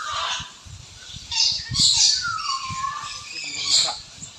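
Rope swing creaking on its wooden frame as it swings back and forth: a falling squeak about every three seconds, with short scraping rustles in between.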